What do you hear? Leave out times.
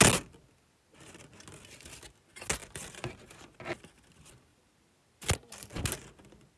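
Close handling noise: a sharp knock.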